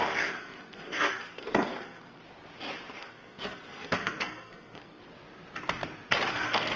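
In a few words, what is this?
impact wrench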